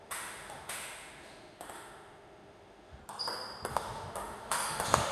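Table tennis ball clicking off bats and table in a rally: a few spaced hits, then a quicker run of clicks from about three seconds in.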